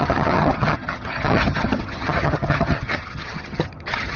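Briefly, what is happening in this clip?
Clear plastic wrappers on individually wrapped Little Debbie Star Crunch cookies crinkling as the cookies are shaken out of their box and handled.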